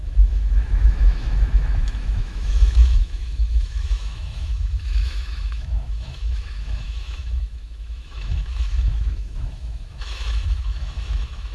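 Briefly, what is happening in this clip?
Wind buffeting the microphone of a camera carried by a skier on the way down, a deep steady rumble.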